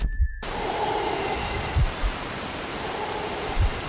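Television static hiss, a loud even rush of white noise that starts suddenly about half a second in, cutting off a thin steady high tone. Two short low thuds sound within the hiss, about two seconds in and near the end.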